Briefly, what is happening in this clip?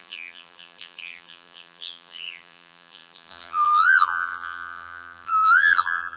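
Birds chirping in short, scattered calls.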